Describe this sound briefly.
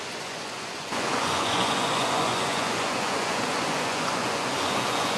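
Steady rush of a small waterfall and stream, an even hiss that steps up and down in level several times.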